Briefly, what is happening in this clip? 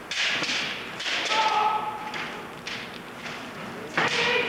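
Kendo fighters' kiai: about four long, loud shouts that bend in pitch. Between them come many sharp knocks and thuds from bamboo shinai strikes and stamping footwork on the stage.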